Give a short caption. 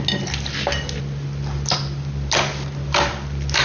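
Hands kneading, squeezing and pressing clear slime packed with foam beads and glitter: irregular sticky pops and crackles, some sharper and louder than others.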